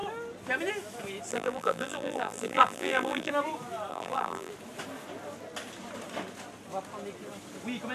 Pl. du Maréchal Foch, Saint-Omer, France - Marché de St-Omer
St-Omer
Ambiance du marché du samedi matin
les fruits et légumes.
26 March 2022, 10:00